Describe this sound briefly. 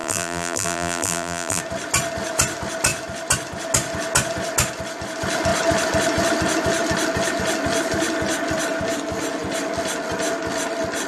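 Lister D single-cylinder stationary engine, fitted with a Farmall Super A tractor exhaust, starting from cold: a few light clicks.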